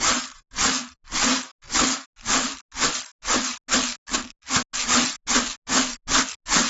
Sound effects > Objects / House appliances
Some rice being shook in a plastic container, originally used as a base for the sound of a locomotive